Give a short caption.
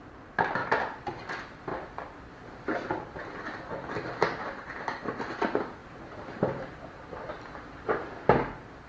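Cardboard boxes, paper manuals and small boxed accessories being handled and set down on a hard tabletop: irregular taps and knocks with short rustling slides of card and paper.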